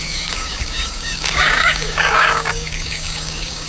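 Short harsh rasping sounds from a hyacinth macaw at work on a Brazil nut: one about one and a half seconds in, a longer one at about two seconds. Faint high chirps of other birds repeat behind them.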